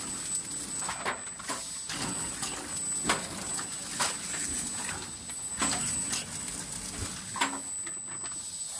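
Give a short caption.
Automatic flow-wrap packaging machine for hardware parts running: a steady high-pitched whine under irregular clacks and knocks.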